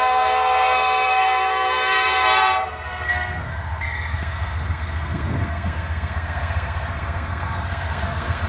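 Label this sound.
train horn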